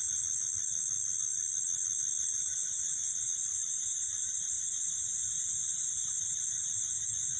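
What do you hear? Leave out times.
Crickets and other night insects trilling in a steady, high-pitched chorus.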